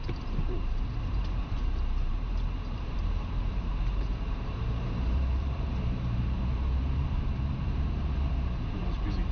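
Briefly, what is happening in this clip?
Car driving through town at moderate speed, heard from inside the cabin: a steady low engine rumble and tyre noise on the road.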